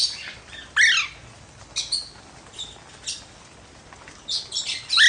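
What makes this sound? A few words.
bird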